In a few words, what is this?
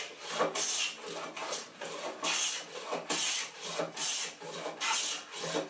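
hand plane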